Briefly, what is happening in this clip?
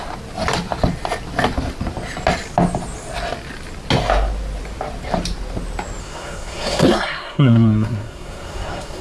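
Scattered clicks and knocks of hands handling an inverter's circuit board and parts on a workbench.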